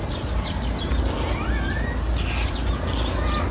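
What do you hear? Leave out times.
Small birds chirping in short rising and falling calls over a steady low rumble, with scattered light clicks.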